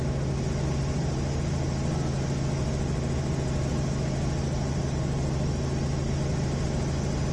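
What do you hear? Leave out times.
Helicopter engine and rotors running steadily, a loud even drone with a strong low hum that does not change.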